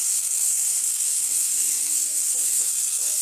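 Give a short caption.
Fried potatoes and tomato masala sizzling steadily in a kadai, with a few short scrapes and taps of a slotted spatula as they are stirred.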